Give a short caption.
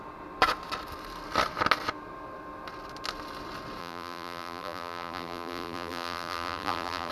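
Stick (arc) welder with a 2.5 mm electrode on steel: a series of sharp cracks as the arc is struck.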